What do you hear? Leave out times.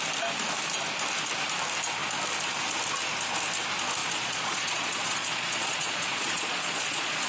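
Automatic PCB insertion machinery running: a steady, dense clatter of many fine metal clicks and rattles from its moving mechanisms and parts feeders.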